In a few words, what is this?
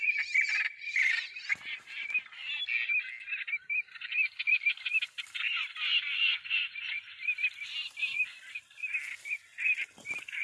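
animal calls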